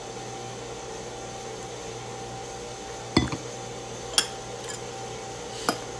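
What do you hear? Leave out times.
Tableware clinking at a meal.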